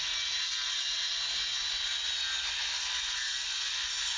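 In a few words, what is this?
power saw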